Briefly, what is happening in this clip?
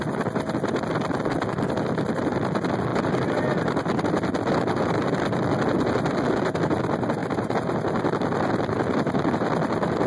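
Steady noise of a helicopter in flight heard from inside the cabin: engine and rotor noise mixed with wind rushing past the open door and over the microphone.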